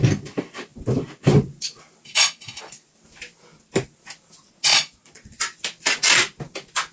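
Claw hammer working a nail out of a drywall wall and a wall sign being lifted off: a string of short knocks and scrapes, the loudest about two-thirds of the way through.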